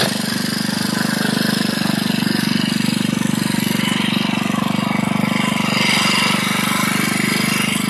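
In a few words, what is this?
motorbike engine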